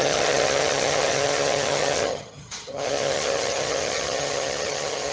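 StarQ ST W4 Pro electric pressure washer running with a steady hiss and motor whine. It is switched off with its knob a little over one and a half seconds in and back on under a second later.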